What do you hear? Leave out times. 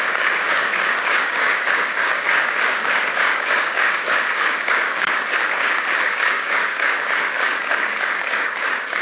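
A large audience applauding at length.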